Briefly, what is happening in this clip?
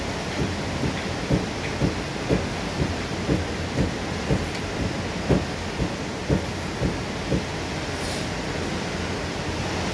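Waterfall plunging onto rocks into a churning river.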